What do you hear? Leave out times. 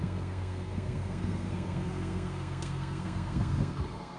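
MerCruiser 4.3 V6 sterndrive engine idling steadily, run on a hose for a water test on the trailer.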